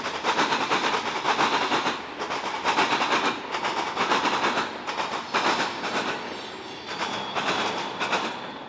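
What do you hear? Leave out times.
Freight cars rolling across a railroad diamond crossing, their wheels pounding over the crossing with a steady, rhythmic clatter of loud clacks under a continuous rumble of rolling wheels.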